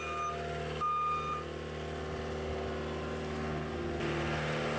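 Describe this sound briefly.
John Deere 320 skid steer's diesel engine running steadily as the loader carries and lifts a bucket of cob corn.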